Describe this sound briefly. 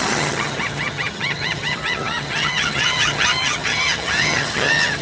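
A flock of birds calling.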